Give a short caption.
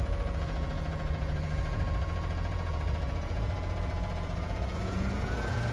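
Front-loader garbage truck's diesel engine revving to drive its hydraulics as the front arms lift the fork-mounted can up over the cab, with a whine that rises and falls as the arms move. A couple of sharp clunks from the lift.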